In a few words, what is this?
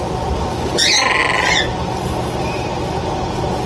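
parrot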